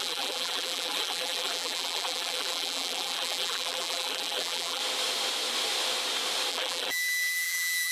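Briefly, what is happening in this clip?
Woodworking power tools running in turn.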